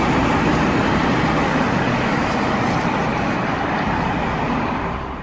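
Road traffic passing during a dust storm: a steady rushing noise of cars going by that fades toward the end.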